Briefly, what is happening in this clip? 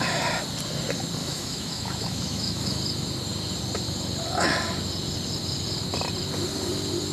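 Insects chirring steadily in the background, with a few short scrapes of a machete blade against a turtle shell in a pot of hot water.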